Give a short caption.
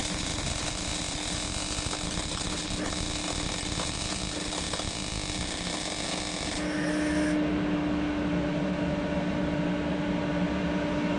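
MIG welding arc from a Parweld XTM 211Di welder.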